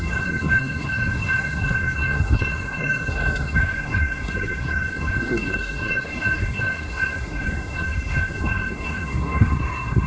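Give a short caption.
Railroad crossing warning bells ringing steadily, starting the moment the flashing signals activate, over a continuous low rumble.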